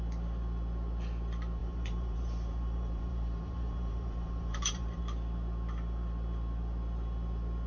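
A steady low mechanical hum with a few faint clicks, and one sharper click about four and a half seconds in.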